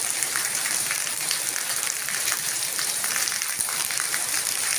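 Heavy rain falling on a wet paved yard, with streams of runoff splashing onto the ground: a steady, dense hiss of patter.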